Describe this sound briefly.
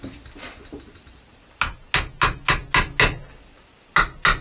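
Hammer tapping on the rim of a metal gallon paint can, in quick runs of several sharp taps with short pauses between.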